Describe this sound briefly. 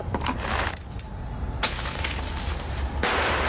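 Close-up sounds of skeleton-racing gear: shoe spikes crunching into ice, with sharp metallic clicks and scrapes.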